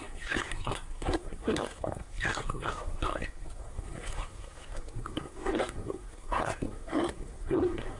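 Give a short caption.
Ice dusted with matcha and milk powder being bitten and chewed close to a clip-on microphone.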